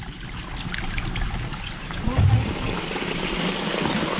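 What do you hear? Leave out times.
Spring water running and trickling.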